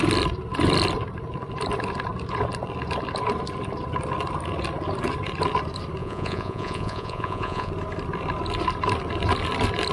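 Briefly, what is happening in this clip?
Small off-road vehicle engine running steadily while riding along a gravel and dirt trail, with tyre noise over the gravel.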